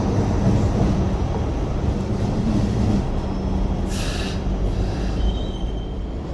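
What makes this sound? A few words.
light rail train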